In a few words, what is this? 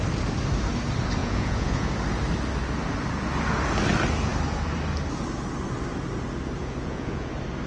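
road traffic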